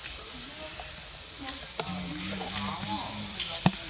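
Mostly quiet handling noise, with a low voice and a few faint arching tones in the second half, and one sharp click shortly before the end.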